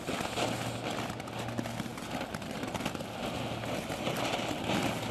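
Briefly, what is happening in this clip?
Two small Weco 'Flitze Feuerstein' ground fireworks burning, hissing steadily with fine crackles as they spray sparks.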